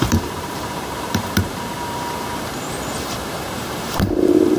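A compact golok chopping blade striking the top of a wooden stake: a few sharp knocks, then a much harder blow about four seconds in, followed by a brief buzzing rattle.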